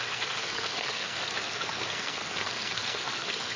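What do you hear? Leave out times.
Steady rushing of a flowing stream.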